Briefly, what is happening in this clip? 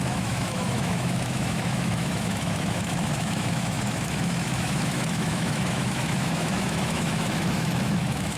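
Multi-engine modified pulling tractor with three supercharged engines running at a steady idle, a deep even drone with no revving.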